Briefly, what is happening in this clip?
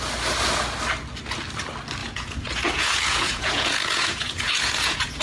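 Fresh collard green leaves rustling, crinkling and tearing as they are handled and picked over by hand, in irregular bursts with a few sharp crisp snaps.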